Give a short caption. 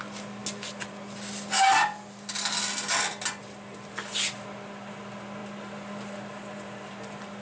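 A steady low hum of shop equipment.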